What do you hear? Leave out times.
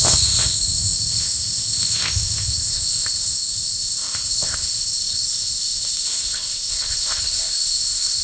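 Steady insect chorus of several high, even tones, with scattered rustles and small snaps of leaves and stems as fruit is picked by hand.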